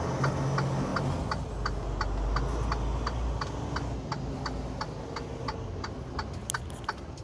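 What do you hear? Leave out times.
A truck cab's turn-signal indicator ticking steadily over the low rumble of the idling engine.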